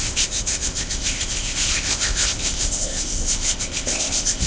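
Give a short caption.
Hands scrubbing against each other with a gritty paste of ground coffee and lemon juice.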